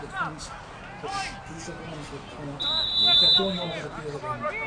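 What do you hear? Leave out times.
Scattered shouts and talk of players and spectators across an open pitch.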